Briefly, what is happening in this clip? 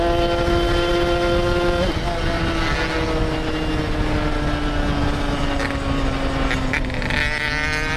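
Yamaha RX-King two-stroke single-cylinder motorcycle engine running while riding.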